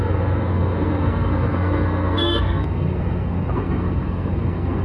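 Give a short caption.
Steady low outdoor rumble.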